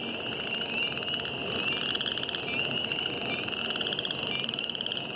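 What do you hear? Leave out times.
A dense chorus of spring peepers and chorus frogs calling together.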